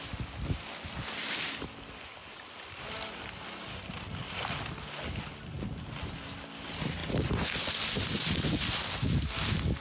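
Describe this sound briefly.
Cloth rubbing and knocking against a phone's microphone as it is carried covered by a shirt, with wind noise.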